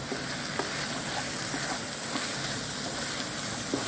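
Minced meat and chopped onion sizzling steadily in a frying pan while a wooden spoon stirs them, with a few light clicks of the spoon against the pan.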